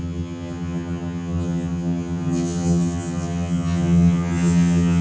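Road traffic: a motor vehicle's engine running over a steady low rumble, growing louder from about halfway in.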